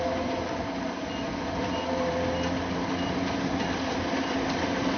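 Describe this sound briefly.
Kubota combine harvester's diesel engine running steadily, a constant drone with several low hum tones.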